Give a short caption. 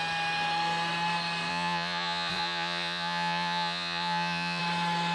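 Pneumatic air sanders working on a motorcycle engine case.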